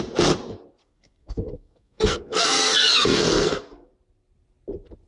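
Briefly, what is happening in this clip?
Power drill driving the mounting screws of a Rockford Fosgate P2 12-inch subwoofer into its enclosure, in repeated short bursts with pauses between them. The motor's pitch rises and falls within the longer runs.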